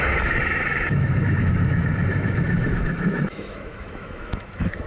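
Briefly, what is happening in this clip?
Scuba diver's regulator breathing, heard underwater through a GoPro housing.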